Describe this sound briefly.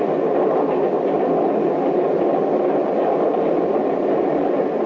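Loud, steady mechanical rushing noise.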